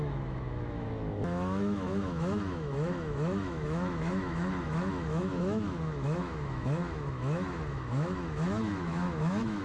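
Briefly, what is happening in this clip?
Snowmobile engine working through deep powder snow.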